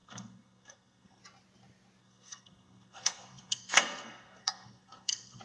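Sharp plastic-and-metal clicks and knocks of a SATA cable connector being worked onto a hard disk's port inside a desktop computer case. A few light clicks first, then a quicker run of them in the second half, the loudest about four seconds in as the connector is pressed home.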